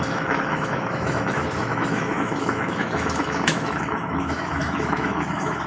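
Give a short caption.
Fish and pechay soup boiling in a pot: a steady bubbling of the broth.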